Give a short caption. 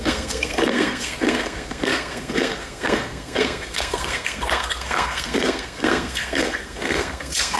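Hard ice being bitten and chewed in the mouth up close.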